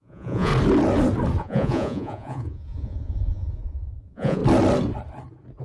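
The Metro-Goldwyn-Mayer logo lion roaring: two loud roars close together, a lower growl, then a third loud roar near the end.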